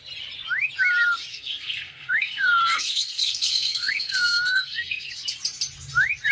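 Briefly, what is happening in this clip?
Caged cockatiels calling.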